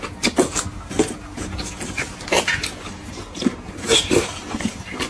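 Eating sounds: noodles being slurped and chewed from a bowl, in short irregular slurps and chews with small clicks in between.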